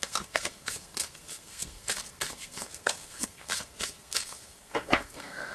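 Tarot deck being shuffled by hand: a fairly quiet run of quick, irregular card snaps and flicks.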